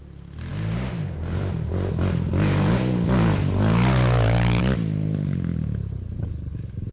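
Quad (ATV) engine revving up and down as it is ridden along a dirt trail, growing louder as it comes closer, then cutting off suddenly near the end.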